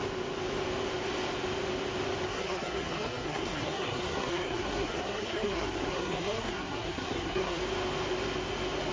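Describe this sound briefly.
Steady drone of a running dog food production line's machinery: a constant mid-pitched hum with a fainter high whine above it, over low rumble and hiss, unchanging throughout.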